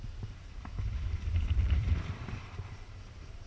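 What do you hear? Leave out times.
Wind buffeting a body-mounted action-camera microphone during a bungee jump, a constant low rumble.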